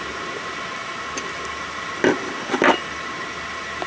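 Two short clicks about half a second apart from a steel pick working the cut end of bicycle brake cable housing, over faint room hiss.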